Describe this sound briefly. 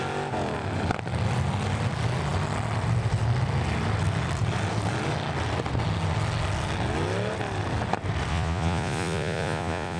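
V8 engines of full-size demolition derby cars revving up and falling back over and over, over a steady low engine rumble, with a few sharp metal crashes as the cars collide.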